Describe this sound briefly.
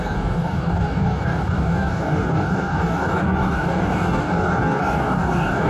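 Melbourne tram in motion, heard from inside the passenger saloon.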